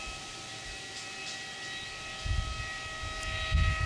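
Steady high-pitched hum of a small quadplane's electric motor and propeller in forward flight at a distance. In the second half, low rumbles of wind on the microphone.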